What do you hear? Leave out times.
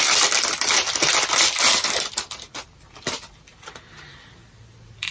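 Plastic wrapper crinkling and tearing as it is pulled open by hand to free a lanyard.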